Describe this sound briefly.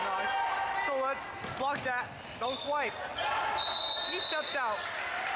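Basketball game in a gym.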